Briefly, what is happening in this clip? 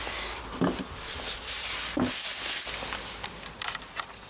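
Paper towel rubbing and wiping over plastic power-tool parts, with scattered light clicks and knocks as the pieces are handled and set down.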